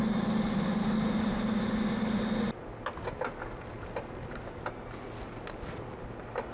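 A power tool runs with a steady hum for about three seconds and cuts off abruptly, followed by several light metallic clicks and taps of tools and bolts.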